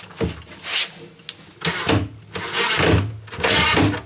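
Cordless drill driving a screw into a wooden sideboard in several short bursts, its motor starting and stopping.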